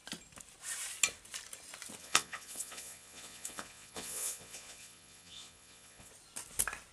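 An axe strikes a log on a wooden chopping block with a sharp knock right at the start. Then come scattered light knocks and clatter of split firewood pieces as they are picked up and knocked together.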